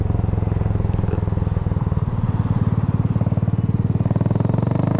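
Yamaha XMAX 250 scooter's single-cylinder four-stroke engine running under way, a fast, even throb; the engine note shifts about four seconds in.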